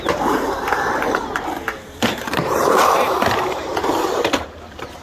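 Skateboard rolling across a concrete bowl, its wheels making a loud rolling noise, broken by several sharp clacks of the board against the concrete.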